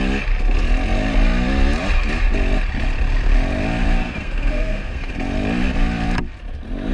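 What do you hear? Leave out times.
Husqvarna TX300 single-cylinder two-stroke dirt bike engine revving up and down as it is ridden over a rough off-road trail, with a steady low rumble of wind on the helmet camera's microphone.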